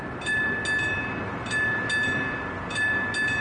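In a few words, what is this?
crossing bell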